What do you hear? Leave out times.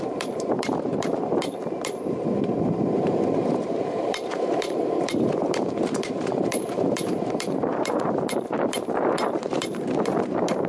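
Hand hammer striking a red-hot steel bar clamped in a vise, each blow a sharp metallic clang with a high ring.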